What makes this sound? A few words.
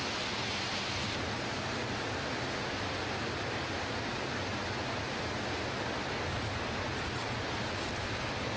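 waterfall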